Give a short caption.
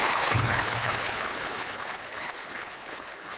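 Concert audience applauding, the clapping fading out steadily.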